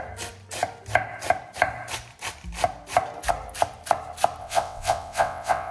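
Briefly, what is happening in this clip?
Chef's knife shredding iceberg lettuce on a wooden cutting board.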